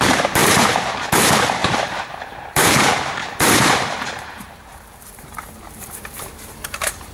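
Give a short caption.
Gunshots from a long gun fired in quick strings of several shots each.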